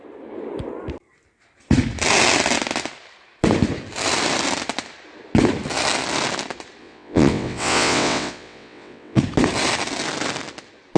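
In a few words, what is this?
fireworks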